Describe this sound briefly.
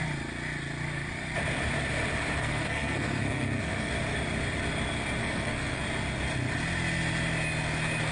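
ATV (quad bike) engine running under way, its pitch rising and falling with the throttle.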